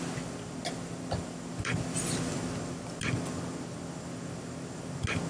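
Single sharp clicks of a computer pointing device, five of them spaced about half a second to two seconds apart, then a brief rustle near the end.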